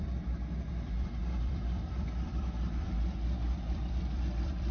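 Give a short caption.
Engines of classic Chevy pickup trucks running as they cruise past one after another, a steady low rumble that doesn't let up.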